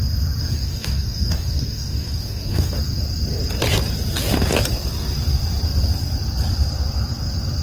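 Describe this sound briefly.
Steady high-pitched chorus of night insects over a continuous low rumble, with a few short faint clicks scattered through.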